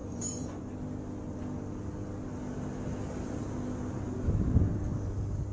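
Steady low mechanical hum, with a brief low rumble about four and a half seconds in.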